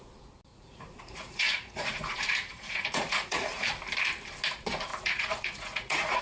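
Pesto-dressed spaghetti salad being stirred and tossed with a wooden spoon in a plastic bowl, in irregular strokes that begin about a second in.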